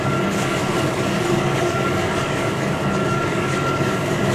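Steady machine hum with several held tones, under faint rustling of a plastic glove rubbing marinade into a whole raw chicken.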